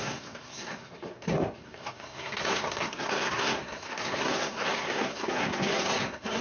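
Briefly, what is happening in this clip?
Brown kraft packing paper crinkling and rustling in repeated bursts as it is pulled out of a cardboard box and unwrapped.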